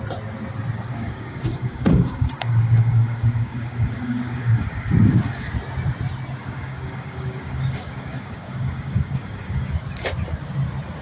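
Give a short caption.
A pickup truck's engine idling with a steady low hum.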